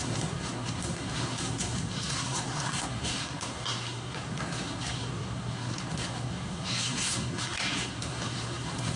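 Pages of a hardcover picture book being opened and turned: faint paper rustles and soft clicks, with a sharper tick nearly eight seconds in, over a low steady room hum.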